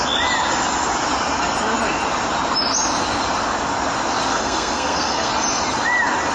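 Steady background noise of ambience, with a couple of faint short chirps.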